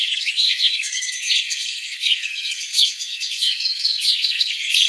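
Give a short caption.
A dense chorus of many small birds chirping and singing at once, quick high-pitched chirps and trills overlapping without a break. The sound is thin, with no low end at all.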